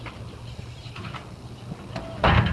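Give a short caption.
Irregular metallic clicks and clanks of Cargo Buckle ratcheting tie-downs being hooked and ratcheted on a utility trailer.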